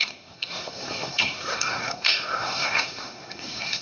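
Close-miked eating sounds of soft malai boti pizza being chewed: wet mouth and chewing noises, with two sharp clicks, one about a third of the way in and the louder one just past halfway.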